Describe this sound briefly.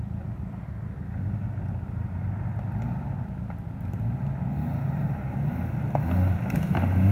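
Jeep Grand Cherokee ZJ's engine pulling through deep mud ruts.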